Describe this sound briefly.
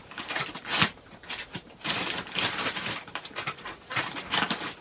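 Soft plastic wet-wipe pack crinkling and rustling as wipes are pulled from it and handled, in short irregular bursts.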